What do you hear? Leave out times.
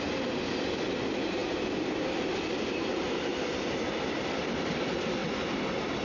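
Freight train of tank wagons rolling past at close range: a steady loud noise of steel wheels running on the rails.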